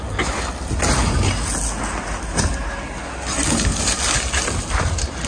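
Footsteps crunching in snow, uneven, over a low rumble.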